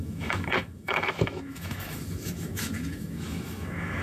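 Paintbrush dabbing and stroking paint onto a plastic painting palette: a handful of sharp taps and scrapes in the first second and a half, then softer, fainter brush strokes.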